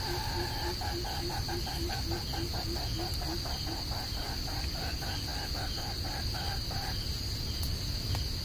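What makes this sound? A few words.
junglefowl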